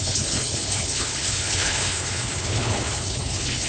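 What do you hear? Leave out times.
Water running steadily from a pull-out sink sprayer, spraying over a small monkey's wet fur and into a bathroom sink.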